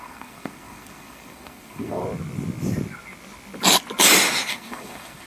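A person sneezing: a drawn-in breath, then a sharp sneeze about three and a half seconds in.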